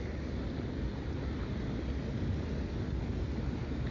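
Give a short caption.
Water jets of a fountain splashing into its basin, a steady noise that grows gradually louder as it comes closer.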